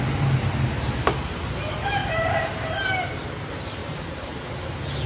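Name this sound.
rooster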